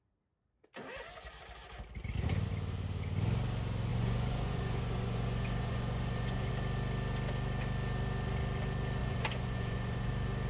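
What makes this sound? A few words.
lawn mower engine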